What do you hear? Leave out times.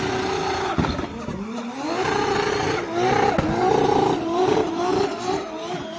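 2JZ-swapped BMW E46 drift car's engine revving hard, its pitch climbing and dropping again and again in quick succession, over the noise of sliding tyres.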